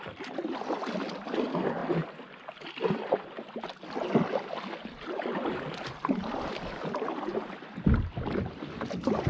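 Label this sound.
kayak paddle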